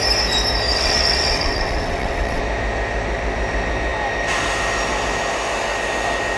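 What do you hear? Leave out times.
Class 57 diesel locomotive's EMD two-stroke engine running with a steady, fast low throb.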